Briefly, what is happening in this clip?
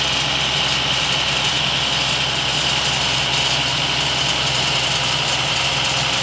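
Diesel engine of a 140-tonne railway breakdown crane running steadily.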